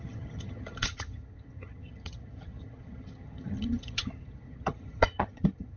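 Roast pork being torn apart by hand: a handful of sharp crackling clicks, scattered, the loudest about a second in and a cluster near the end.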